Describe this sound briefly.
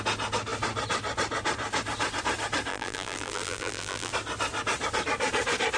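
A dog panting.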